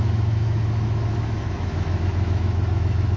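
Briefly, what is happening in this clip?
Diesel freight locomotive engines running, a steady low pulsing drone.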